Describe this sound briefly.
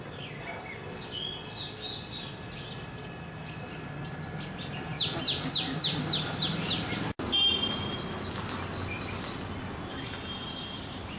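Birds chirping and calling.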